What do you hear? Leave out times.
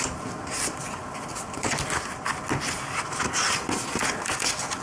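Thick paper pages of a spiral-bound planner being flipped through by hand, making irregular papery flicks and rustles.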